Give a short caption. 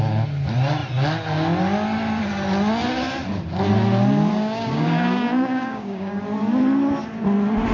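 Rally car engine revving hard, its pitch climbing and dropping again and again as it accelerates, changes gear and brakes, with tyre squeal through the corners.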